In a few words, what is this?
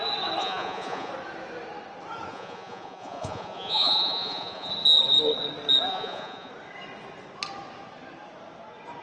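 whistle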